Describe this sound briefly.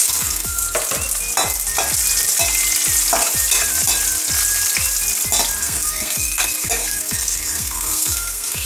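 Nuts sizzling as they fry in ghee in a metal wok, stirred with a steel spoon that clicks and scrapes against the pan many times over a steady high sizzle.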